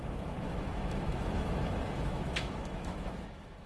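Steady, low rumbling room noise in a pause between speech, with one faint click about two and a half seconds in.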